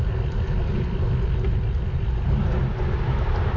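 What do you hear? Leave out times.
Wind buffeting the microphone of a bike-mounted camera during a road-bike ride in traffic, a steady low rumble.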